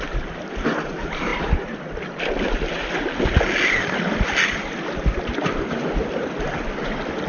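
Wind buffeting the microphone over sea water washing against the shore, with a brighter hissing rush a little past halfway through.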